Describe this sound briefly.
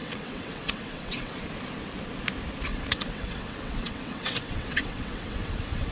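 A person eating cooked eel with her hands.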